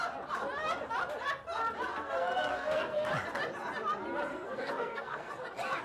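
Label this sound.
audience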